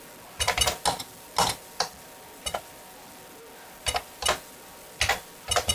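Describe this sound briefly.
Keystrokes on a retro home computer's keyboard: separate sharp clicks, single or in short irregular runs, as commands are typed in.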